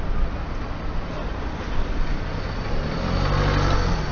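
Car passing close by at low speed, its engine note rising and falling as it goes by, loudest about three and a half seconds in, over steady street traffic noise.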